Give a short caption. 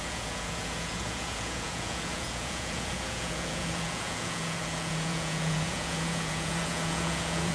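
Motor vehicle running steadily under way.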